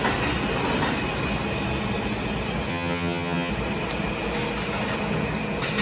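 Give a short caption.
New York City subway J train pulling out of an underground station, its wheels and motors rumbling and slowly fading as it moves off down the tunnel.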